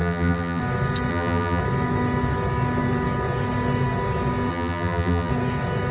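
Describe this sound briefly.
A steady droning hum made of several held tones.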